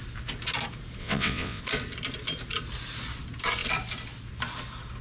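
Irregular light metallic clicks and clinks as mounting hardware is fitted by hand onto the lower mount of a new truck shock absorber. A steady low hum runs underneath.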